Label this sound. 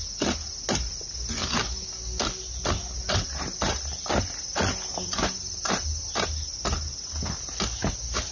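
hoe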